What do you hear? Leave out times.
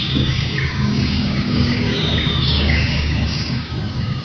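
Small birds chirping in short, scattered calls over a steady low background hum.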